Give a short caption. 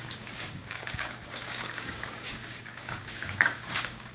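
Six-week-old Brittany puppies eating together from a metal bowl: a faint, busy patter of small clicks and crackles from chewing and lapping and paws shuffling in wood shavings.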